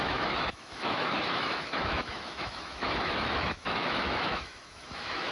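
Loud rush of a waterfall pouring over rock, a steady roar of falling water that dips abruptly for moments several times.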